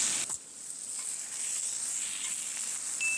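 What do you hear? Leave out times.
Pork belly and kimchi sizzling on a hot griddle pan.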